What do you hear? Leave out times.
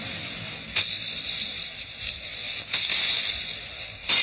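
Rainforest ambience: a steady high hiss, with four sharp cracks spread through it.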